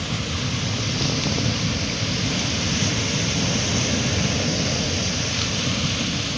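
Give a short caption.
Lake Michigan surf: small waves breaking and washing onto a sandy beach.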